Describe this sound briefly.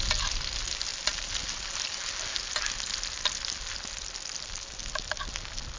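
Chunks of meat frying in a pan over a small wood-burning stove.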